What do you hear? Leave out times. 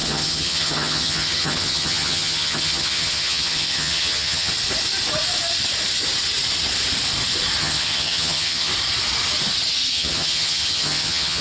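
GWR 2800 Class 2-8-0 steam locomotive moving slowly past with a loud, steady hiss of steam escaping low around its cylinders and wheels. A run of short knocks and clanks comes as it goes by.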